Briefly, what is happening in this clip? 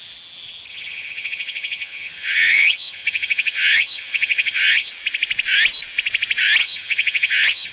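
A cicada singing.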